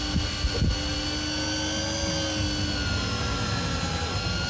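Electric fishing reel's motor whining steadily as it winds in line under load with a fish on from deep water, its pitch sagging slightly about two and a half seconds in. A few light knocks come about half a second in.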